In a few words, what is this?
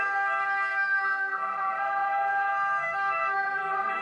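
siren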